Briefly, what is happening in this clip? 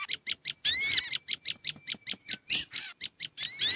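Bird-trapping lure track of olive-backed tailorbird (prenjak lumut) calls combined with mangrove whistler and sunbird calls: loud, rapid strings of sharp, repeated chirping notes, the tailorbird calls sounding agitated as if the bird were caught.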